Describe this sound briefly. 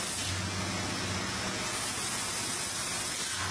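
CNC fiber laser tube-cutting machine running.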